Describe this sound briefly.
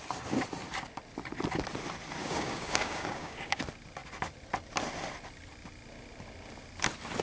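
Irregular clicks, knocks and rattles of things being handled on a tabletop.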